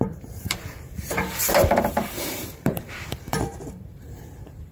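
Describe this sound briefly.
Metallic clanks, clicks and rattles of hands working among the blower's belt drive parts.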